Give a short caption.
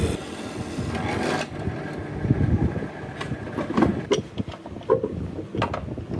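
Benchtop drill press running steadily as its bit bores through a hardwood lamp arm.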